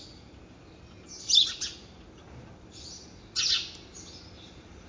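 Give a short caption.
Birds chirping.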